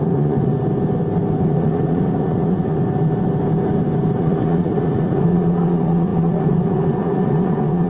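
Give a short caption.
Steady, unchanging heavy engine drone over a noisy rush, with several held tones and no rise or fall.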